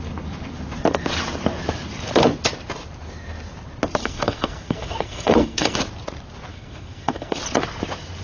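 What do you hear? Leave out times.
A run of hockey shots.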